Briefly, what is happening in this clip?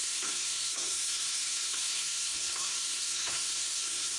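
Shrimp sizzling steadily as they fry in a stainless steel skillet, stirred with a spoon that scrapes and knocks sharply against the pan several times.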